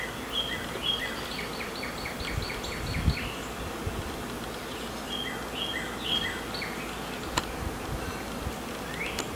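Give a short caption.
Steady buzzing of a honey bee swarm flying around a hollow oak tree.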